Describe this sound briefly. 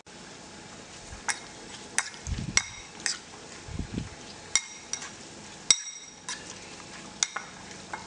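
A metal fork tossing sliced cucumber in a soy sauce dressing inside a ceramic bowl: about twenty sharp, ringing clinks of the fork against the bowl at an irregular pace, with a few wet squelches of the slices between them.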